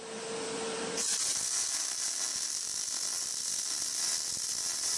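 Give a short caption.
MIG welding arc crackling on steel in four long runs.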